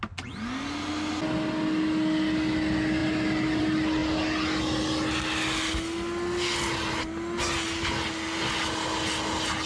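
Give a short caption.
Ridgid wet/dry shop vacuum: a few knocks and clicks as it is handled.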